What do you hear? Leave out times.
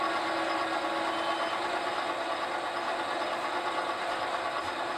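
Small metal lathe running, its motor and headstock gearing spinning the chuck that holds a crank pin blank.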